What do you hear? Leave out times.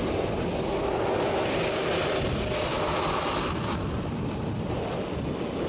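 Boeing 737-800's twin CFM56-7B turbofan engines running at taxi power as the jet taxis and turns away.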